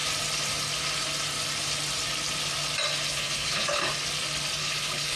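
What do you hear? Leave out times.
Marinated chicken pieces frying in hot coconut oil and butter in a pan, a steady sizzle, as the pieces are turned over. A few sharp clicks stand out above it.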